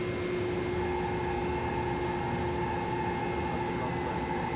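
DMG MORI NLX 2500 CNC lathe milling a titanium bar with a live-tooling spindle under flood coolant: a steady machine tone over constant coolant hiss, with a second, higher steady tone joining about a second in.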